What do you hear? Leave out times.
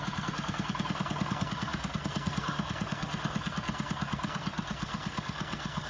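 Modified farm tractor's diesel engine chugging steadily under load as it tows a stuck dump truck out of soft earth.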